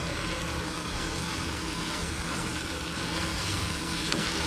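Snapper fillets frying in a stainless steel skillet with a steady sizzle, while a spatula is worked under them to flip them.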